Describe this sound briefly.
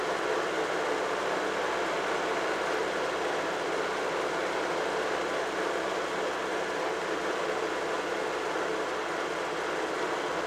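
Tractor engine running steadily at road speed, heard from the driver's seat just behind its upright exhaust stack.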